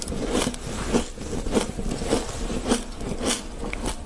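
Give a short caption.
A person biting and chewing mouthfuls of fluffy, snow-like ice close to a clip-on microphone: dense, continuous crunching with many sharp crackles.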